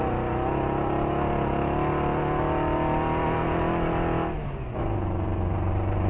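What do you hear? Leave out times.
Air-cooled VW 1600 flat-four engine of a Class 5-1600 Baja race car running hard under load, misfiring on only three of its four cylinders.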